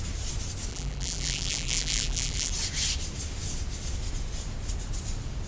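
Fingers rubbing and raking through a tray of crushed gym chalk powder: soft, dry scratching strokes in a quick run about a second in that lasts about two seconds, then a few fainter strokes.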